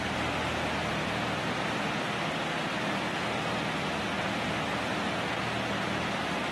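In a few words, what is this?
boat engine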